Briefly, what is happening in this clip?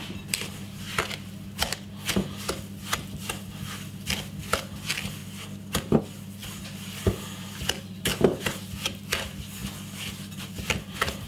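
Wooden spoon beating butter and sugar in a glass mixing bowl.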